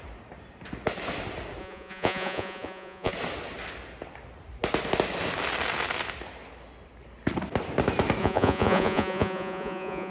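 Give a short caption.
Fireworks going off.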